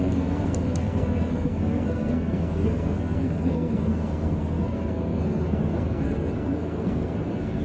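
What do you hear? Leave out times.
Car driving along: steady engine and road noise, heaviest in the low end.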